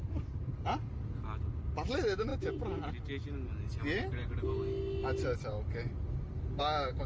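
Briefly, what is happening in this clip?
Steady low rumble of a car in motion heard from inside the cabin.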